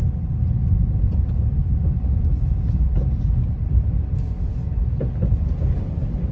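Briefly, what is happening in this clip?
Steady low rumble of a car driving, heard from inside the cabin: engine and tyre noise on the road, with a faint steady whine running through it.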